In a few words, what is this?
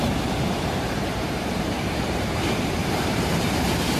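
ocean waves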